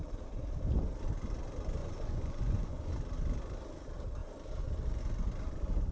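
Motorcycle running under way on a steep uphill road, with wind rumbling on the microphone.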